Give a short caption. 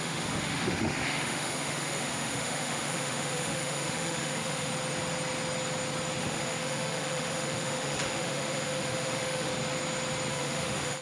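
Steady, loud hum of water-treatment plant machinery running.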